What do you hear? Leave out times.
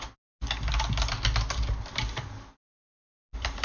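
Typing and clicking on a computer keyboard, in three short spells of rapid clicks that each cut off abruptly into silence.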